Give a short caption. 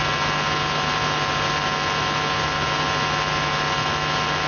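Steady electrical hum with a constant hiss underneath, several fixed tones held without change, and no other sounds.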